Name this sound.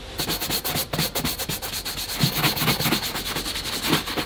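shoe brush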